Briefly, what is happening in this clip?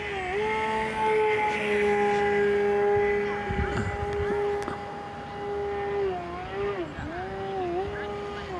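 RC aerobatic plane's motor and propeller whining at a steady, high pitch.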